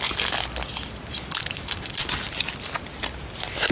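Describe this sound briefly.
Packaging wrap on a boxed book set being torn open and crinkled: irregular crackles and snaps.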